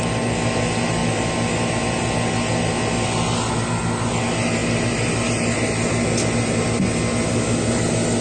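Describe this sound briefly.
Steady mechanical hum: a constant low drone with a higher hiss over it, unchanging throughout.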